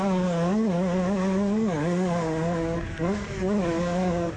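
2007 Honda CR125 single-cylinder two-stroke motocross engine running at high revs under load, its pitch held mostly steady. Brief throttle chops drop the pitch and it climbs back quickly, once about two seconds in and again just before the end.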